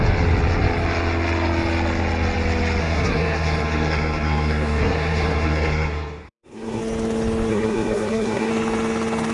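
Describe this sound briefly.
Orion unmanned aircraft's propeller engine running at take-off, a steady hum whose pitch glides down as it passes.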